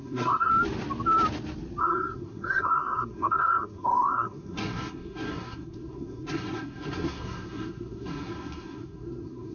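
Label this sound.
whistling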